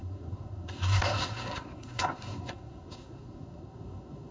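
A brief handling sound about a second in, a soft rustle with a low thud, and a fainter click a second later, over faint small-room tone.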